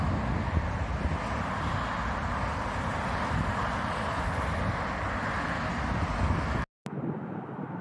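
Motorway traffic: cars and a box truck passing at speed, a steady rush of tyre and engine noise with wind buffeting the microphone. About six and a half seconds in it cuts off for a moment and gives way to a quieter, duller outdoor background with wind rumble.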